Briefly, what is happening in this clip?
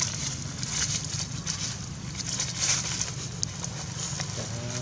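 Dry fallen leaves crackling and rustling as a long-tailed macaque shifts and lies down in the leaf litter, over a steady low rumble.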